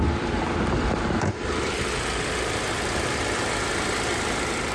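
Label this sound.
car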